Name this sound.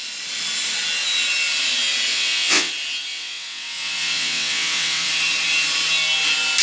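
hammer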